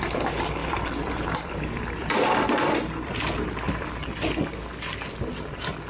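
Coconut-milk broth simmering in a pan while pechay leaves are slid in from a plate and pressed down by hand. There is a louder rustling rush about two seconds in, then a few light clicks.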